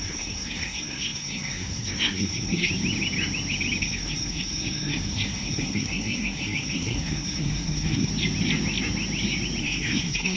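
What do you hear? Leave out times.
Outdoor wildlife ambience.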